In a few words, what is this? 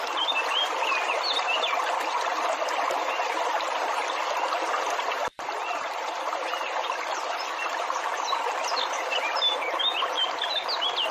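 birds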